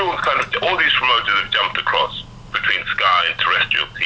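A man talking over a telephone line, his voice thin and narrow as a phone call sounds.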